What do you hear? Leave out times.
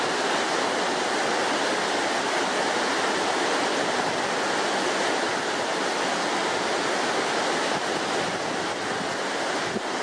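Mountain torrent and waterfall rushing steadily.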